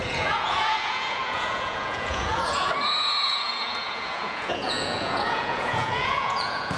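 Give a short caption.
Indoor volleyball play in an echoing sports hall: players' voices calling and shouting over repeated sharp thuds of the ball being struck.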